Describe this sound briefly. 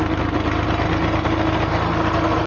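Farm tractor's diesel engine running steadily under way, a constant low drone.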